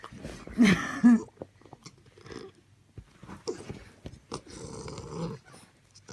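English bulldog puppy growling in play while mouthing a shoe. The loudest part is two short pitched growls about half a second in, followed later by rougher, noisier growling.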